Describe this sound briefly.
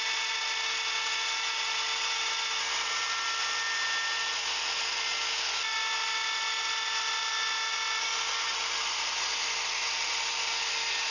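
Plunge router with a 1/4-inch upcut bit running at steady speed while it cuts a groove in wood: an even high-pitched whine over a hiss. The pitch shifts slightly a few times as the cut goes on.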